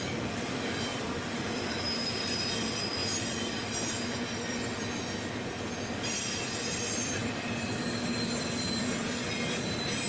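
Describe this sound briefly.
Double-stack intermodal freight train rolling by with a steady rumble of cars on the rails.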